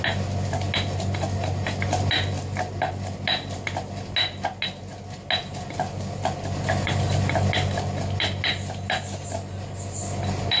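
Granite mortar and pestle pounding red chillies: sharp stone-on-stone knocks in an irregular rhythm, a little under two a second, some with a brief ringing click.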